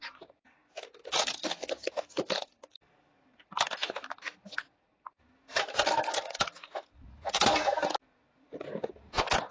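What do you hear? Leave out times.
Plastic bottles, an aluminium foil container and a plastic jelly mould cracking and crunching under a car tyre as it rolls over them. Many single sharp snaps, with several longer crunching spells among them.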